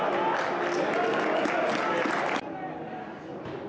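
Several voices of players and spectators shouting and calling out at a football match, with sharp clicks among them. The sound cuts off abruptly about two and a half seconds in, leaving quieter field ambience with faint voices.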